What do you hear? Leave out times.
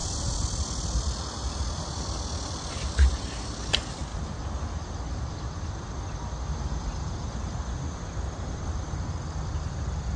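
Steady high-pitched chorus of singing insects, with a low rumble underneath.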